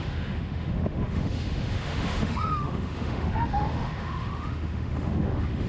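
Wind buffeting the microphone over the steady rush of a ferry's wake churning along the hull.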